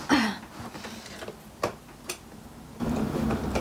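Two faint, short clicks about two seconds in, then low rustling from movement close to the microphone.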